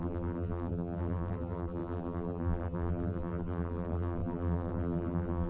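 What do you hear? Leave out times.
Car driving at town speed, heard from inside the cabin: a steady low hum of engine and tyre noise with no sudden events.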